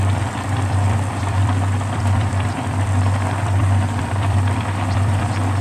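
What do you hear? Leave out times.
A pan of water with penne at a rolling boil: a steady bubbling hiss, under a steady low hum.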